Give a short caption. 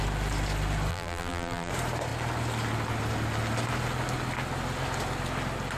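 1947 Dodge WC half-ton pickup's flathead six running as the truck rolls slowly over a gravel drive, tyres crunching on the stones.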